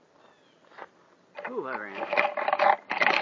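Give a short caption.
A few faint, short falling bird chirps over near silence.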